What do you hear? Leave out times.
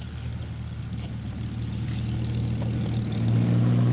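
Hawker Hurricane's Merlin V12 engine running at low power.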